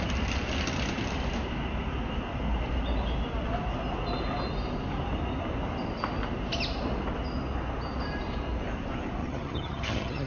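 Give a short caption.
Electric multiple-unit train at the station: a steady low rumble with a high whine running over it, and a couple of sharp clicks.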